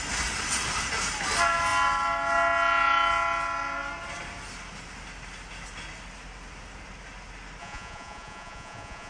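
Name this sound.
diesel locomotive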